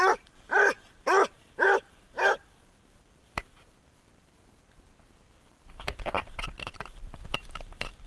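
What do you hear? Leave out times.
Basset hound barking: three barks, a short pause.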